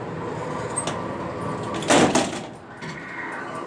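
Sliding doors of a Dover hydraulic elevator reopening after the door safety edge is pushed, with a single loud clunk from the doors about halfway through over a steady hum, then a faint whine from the door operator.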